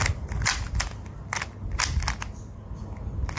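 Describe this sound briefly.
Plastic twisty-puzzle cube's layers snapping as they are turned by hand: a series of sharp, irregular clicks.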